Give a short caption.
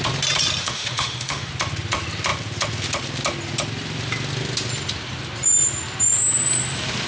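Cleaver chopping roast pork on a chopping block.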